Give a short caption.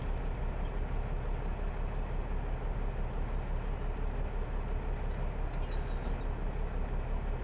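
Heavy rotator wrecker's diesel engine running steadily.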